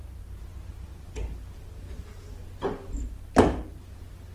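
Computer mouse clicking: a few single clicks, the loudest about three and a half seconds in, then a quick double click near the end.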